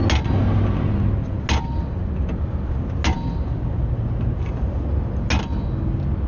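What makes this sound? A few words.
hammer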